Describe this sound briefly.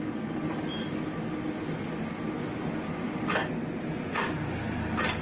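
Hiroshima Electric Railway 1900-series tram running, heard in the cab as a steady hum.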